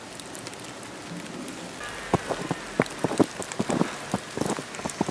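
Footsteps crunching through deep fresh snow. They start about one and a half seconds in as irregular crunches, several a second, over a faint steady hiss.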